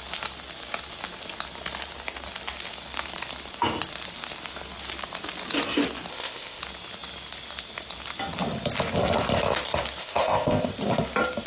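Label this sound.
frying egg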